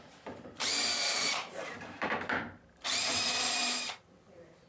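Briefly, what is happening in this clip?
A few short loud bursts.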